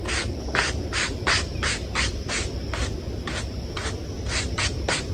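Stiff-bristled hand brush sweeping sawdust off the top of a chainsaw-carved wooden block in quick, scratchy strokes, about two to three a second. The dust is being cleared so the wood can be marked.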